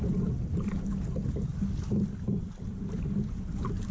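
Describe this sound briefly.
Wind rumbling on the camera microphone over water lapping at a kayak's hull, with scattered small clicks.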